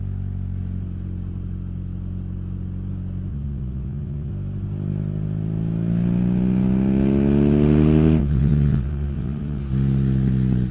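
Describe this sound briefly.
BMW R nineT's boxer-twin engine heard through its Akrapovič exhaust on the move.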